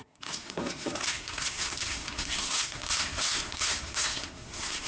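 Paper banknotes being handled and counted: irregular crisp rustling and crinkling of bills, starting after a brief gap about a quarter second in.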